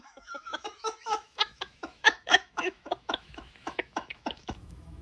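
A person laughing in a quick run of short bursts, about four or five a second, loudest midway and fading out before the end.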